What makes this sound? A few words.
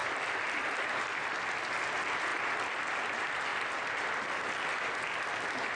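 applause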